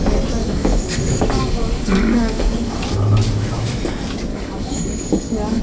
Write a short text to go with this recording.
Riding the U-Bahn Mendelssohn-Bartholdy-Park - Gleisdreieck